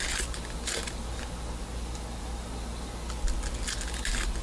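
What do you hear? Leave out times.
Trading card packs being torn open and the cards handled: quiet, irregular crinkles of the pack wrappers and light snaps of cards, a few of them sharper than the rest.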